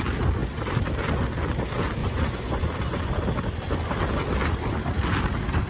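A vehicle engine running, with wind buffeting the microphone in an uneven, gusty rumble.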